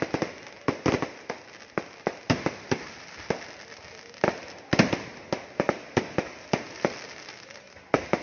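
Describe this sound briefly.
Festival fireworks display: aerial shells and firecrackers going off in rapid clusters of sharp bangs and crackles, with short lulls between volleys.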